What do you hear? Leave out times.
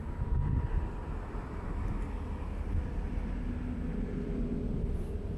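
Wind rumbling on the camera's microphone.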